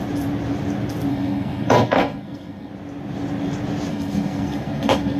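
Glassware clinking as glass cups are handled and set down on a counter while being dried with a towel: two sharp clinks close together a little over one and a half seconds in and a lighter one near the end. Towel rubbing and a steady low hum lie underneath.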